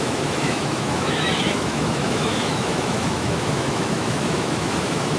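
Steady rushing churn of a passenger ferry's propeller wash foaming in the wake behind the stern.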